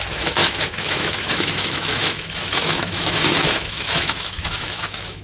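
Clear plastic packaging bag crinkling and rustling as hands work a printed fabric balaclava out of it, with a sharp crackle about half a second in.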